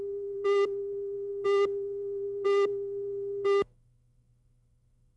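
Countdown leader tone: a steady mid-pitched hum with a brighter beep once a second, four beeps in all. It cuts off suddenly about four seconds in, leaving silence.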